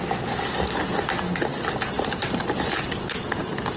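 Paper mix packet crinkling in the hands as it is emptied into a mug and handled, with irregular small crackles and a few sharper crinkles.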